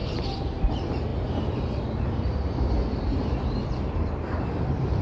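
Steady low rumble of city traffic, with faint high chirps here and there.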